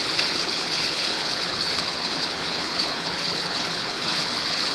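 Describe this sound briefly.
Ginger-garlic paste sizzling steadily in hot oil in a kadai as it is sautéed, with a few light taps of a wooden spatula against the pan.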